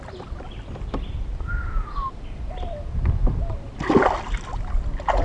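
Water splashing as a peacock bass is released by hand beside a kayak and kicks free: one loud splash about three and a half seconds in, then a smaller second splash a second or so later.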